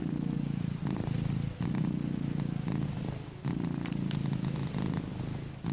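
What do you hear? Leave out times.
Domestic black-and-white cat purring in its sleep, a very noisy rumble like a tractor.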